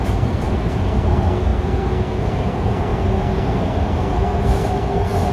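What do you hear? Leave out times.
Bombardier T1 subway train running between stations, heard from inside the car.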